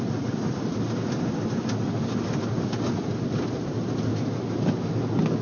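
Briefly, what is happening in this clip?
An automatic car wash heard from inside the car: a steady low rushing rumble of water and soap being sprayed and worked over the body, with scattered knocks and taps.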